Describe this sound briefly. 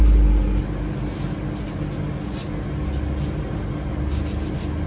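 Soft rustling and light tapping of gloved hands folding and pinching samsa dough around a meat filling, over a steady low hum.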